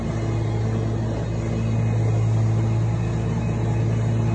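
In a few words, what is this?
lawn mower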